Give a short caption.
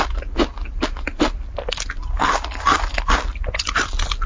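Close-miked crunching and chewing of dry, crispy instant-noodle snack cubes: a dense run of many sharp crunches.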